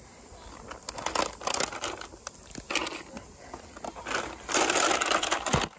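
A plastic bait pouch crinkling and rustling as it is handled and pushed into a plastic tackle box. Near the end comes one sharp knock, the loudest sound, as the box's plastic lid is brought down.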